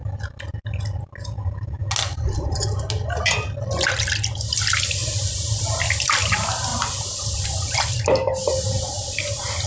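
Water poured from a plastic mug over a freshly scaled fish held in the hand, splashing and running off, steady from about three and a half seconds in with a brief break and a thump about two-thirds through. Before the pouring, a few sharp clicks and scrapes of a knife scraping the fish's scales.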